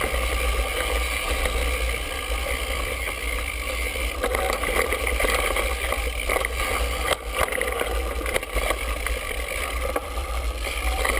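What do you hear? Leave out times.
Mountain bike rolling over a dirt trail, heard through a handlebar-mounted camera: a steady low rumble with occasional sharp knocks and rattles from bumps.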